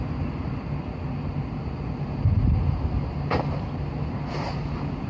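A person moving on metal crutches over artificial turf: a dull thump about halfway through and a single sharp click just before three and a half seconds in, over a steady low rumble.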